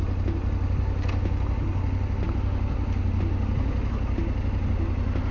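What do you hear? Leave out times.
Yamaha Ténéré 700's parallel-twin engine running steadily at low revs as the motorcycle rolls slowly; the low, even rumble does not rise or fall.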